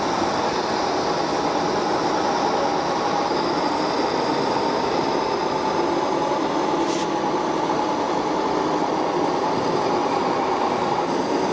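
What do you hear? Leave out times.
Radio-controlled scale Kenworth truck model's electric drive and gearbox whining steadily as it drives, over a steady background noise.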